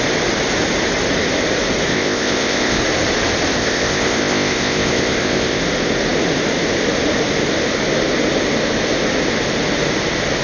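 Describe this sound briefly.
Steady rushing roar of a waterfall in a rock gorge.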